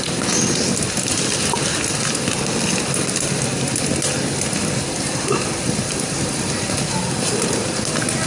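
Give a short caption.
Tire track eels sizzling on a hot flat stone over a wood fire, with many small pops and crackles.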